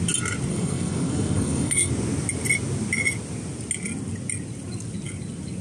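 Tableware clinking: about eight short, ringing chinks of cutlery against plates or glassware, clustered around one and a half to three seconds in, over a steady low background noise.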